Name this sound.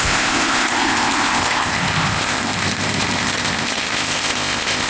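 rain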